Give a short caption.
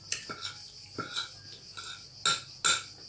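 Eating sounds: a metal spoon and fork clinking and scraping on a ceramic plate, with chewing and mouth noises, in scattered short clicks.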